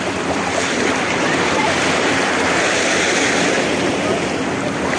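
Sea waves washing onto a sandy beach, the surge swelling about halfway through.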